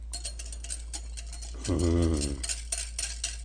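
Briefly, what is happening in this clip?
A spoon stirring and tossing a quinoa and vegetable salad in a large bowl.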